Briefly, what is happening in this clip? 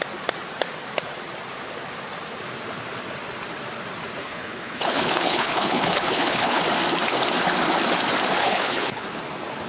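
Forest stream running steadily.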